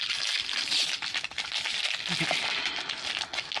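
Packaging crinkling and tearing continuously as it is handled and pulled open.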